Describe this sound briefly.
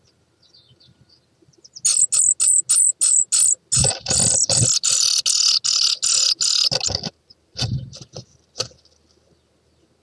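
Tits in a nest box.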